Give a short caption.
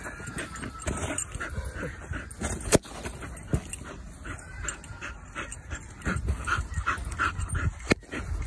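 A dog whining and yipping in short high notes, with several sudden sharp pops spread through: balloons bursting as a Bull Terrier bites them.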